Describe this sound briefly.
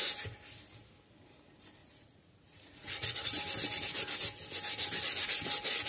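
A textured microfibre dish cloth charged with Mystik cleaning paste scrubs a frying pan in quick back-and-forth strokes, stopping briefly several times.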